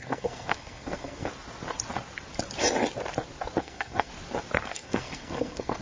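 Close-miked chewing of calcium milk biscuits soaked soft in milk tea, with many small wet mouth clicks and a louder noisy burst about two and a half seconds in.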